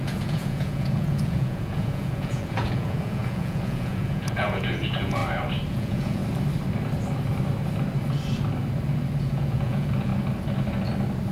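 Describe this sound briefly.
Steady low rumble of the Saturn V rocket climbing after liftoff, from Apollo 11 launch footage played back over loudspeakers in a room.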